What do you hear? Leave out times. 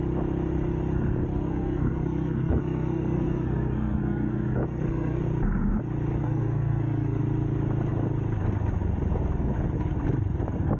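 Rusi KRY 200cc dirt bike's engine running under way, its pitch stepping up and down several times as engine speed changes, with a few short knocks.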